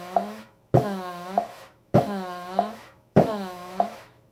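Frame drum played in a steady repeating pattern, about one cycle a second: a sharp stroke on the head, then a brushing rub across the skin while the drum's ringing tone dips and rises in pitch, closed by a lighter tap. Four full cycles are heard.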